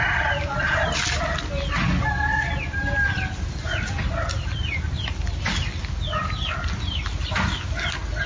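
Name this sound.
animal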